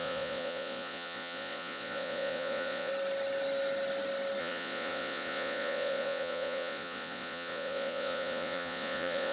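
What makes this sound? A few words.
vacuum cleaner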